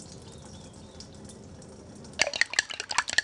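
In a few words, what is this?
sink water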